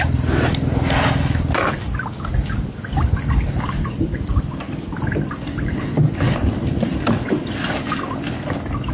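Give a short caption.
Fishing net being hauled by hand into a small outrigger boat: water drips and splashes off the wet net, with scattered knocks and rattles against the boat.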